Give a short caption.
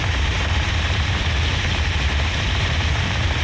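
NASCAR stock car's V8 at racing speed, heard as a loud, steady rush of wind buffeting and engine noise through a roof-mounted GoPro's microphone, with throttle lifts hard to make out.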